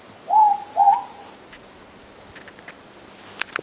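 Morepork (ruru, New Zealand's small native owl) giving its two-note 'more-pork' call, each note a short hoot about half a second apart. Near the end there are two sharp clicks in quick succession, louder than the call.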